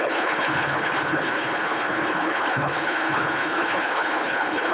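A machine running steadily, with a low throb pulsing roughly twice a second.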